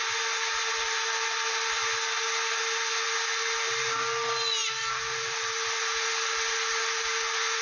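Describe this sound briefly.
Rotary tool used as the spindle of a homemade wooden CNC router, running with a steady high whine.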